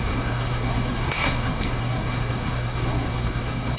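Wire cutters snipping off the small ends of craft wire: one sharp snip about a second in and another at the very end, with a few faint ticks of metal between.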